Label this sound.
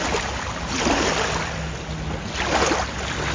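lake waves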